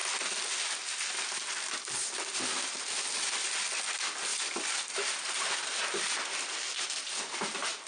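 Hands rummaging through polystyrene packing peanuts and bubble wrap in a cardboard box: continuous rustling and crinkling with many small clicks, and one sharp click about three and a half seconds in.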